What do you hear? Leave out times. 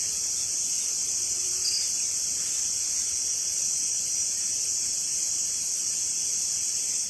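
Steady high-pitched chorus of insects, such as crickets.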